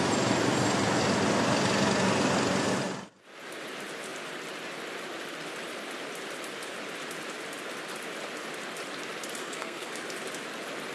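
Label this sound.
rain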